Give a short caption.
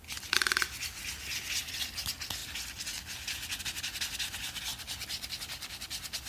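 Fingers rapidly rubbing and scratching a toco toucan's bill: a fast, continuous rasping of skin on the bill.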